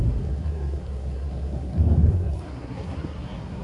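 Steady low road rumble of a moving car heard from inside, with a louder surge of rumble about two seconds in before it drops back to a quieter level.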